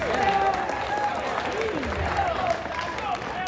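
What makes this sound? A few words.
whistle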